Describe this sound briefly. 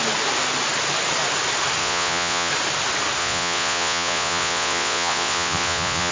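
Waterfall pouring down a rock face and splashing into a pool: a steady rushing hiss.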